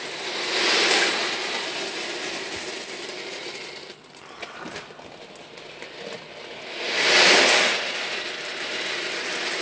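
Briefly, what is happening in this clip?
Nearly 3000 steel ball bearings, 8 mm across, rolling and clattering against each other across a board as they settle into a packed lattice. The rattling comes in several swells.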